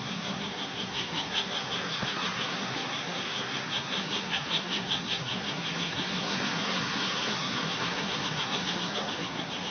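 Car cabin noise while driving: a low engine and road rumble. Over it runs a steady, fast, high-pitched pulsing, several pulses a second.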